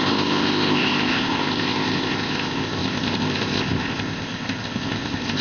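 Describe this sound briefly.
Quad bike engine running as it is ridden, its pitch rising and falling with the throttle.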